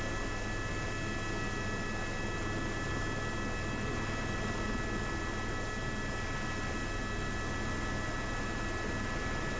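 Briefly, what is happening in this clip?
Helicopter engine and rotor noise heard from inside the cabin with the side door open, loud and steady, with several high whining tones from the turbine over a low hum.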